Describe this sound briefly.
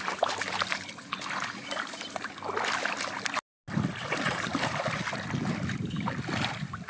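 Bare feet wading through shallow muddy water: irregular sloshing and small splashes, with three brief dropouts.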